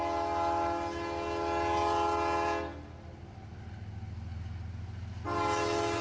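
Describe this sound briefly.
CSX freight locomotives approaching with a steady low diesel rumble and sounding their air horn in two long blasts.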